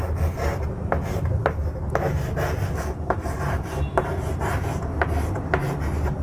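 Chalk scratching on a blackboard as words are written, the long scraping strokes broken by many short, sharp taps where the chalk strikes the board.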